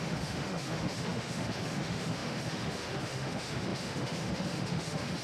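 Steam locomotive under way, heard from beside its driving wheels: a steady, loud hiss of escaping steam with a fast, even pulsing in it, over the wheels running on the rails.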